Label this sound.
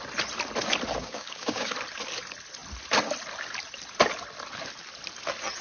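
rooster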